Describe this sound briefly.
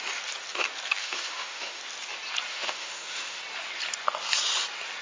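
Eating by hand: scattered wet clicks and smacks of chewing and of fingers mixing rice and pork curry.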